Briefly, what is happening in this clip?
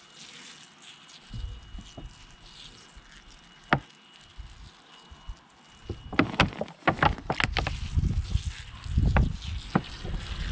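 Water sprinkling from a plastic bottle's rose cap onto potting compost in a pot, a faint steady patter.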